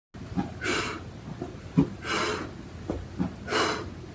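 A person breathing out hard in three short puffs about a second and a half apart, in time with jack-knife sit-ups, with a few light knocks in between. It starts just under half a second in.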